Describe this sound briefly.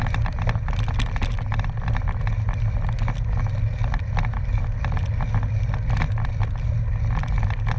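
Gravel bike rolling along a dirt-and-gravel road: a steady deep rumble of tyre noise and wind on the camera microphone, with constant small ticks and rattles from the gravel.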